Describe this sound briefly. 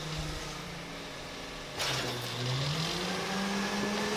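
Rear-loading McNeilus garbage truck idling.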